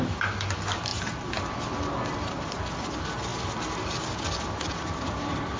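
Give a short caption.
Light scattered clicks and taps of gloved hands and fittings at a spark plug hole on the cylinder head, as the compression tester is moved to the next cylinder.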